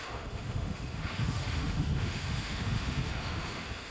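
Oxy-acetylene cutting torch running steadily as its oxygen cutting jet slices through a steel bolt head, a continuous rushing hiss over a low rumble.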